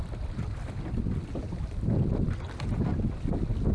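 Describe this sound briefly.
Wind rushing over the microphone aboard a multi-oared Venetian rowing boat under way.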